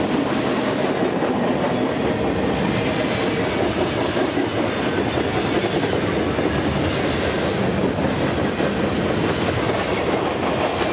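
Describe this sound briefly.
Freight train cars, including open hoppers, tank cars and boxcars, rolling past close by: a loud, steady rumble of wheels on rail.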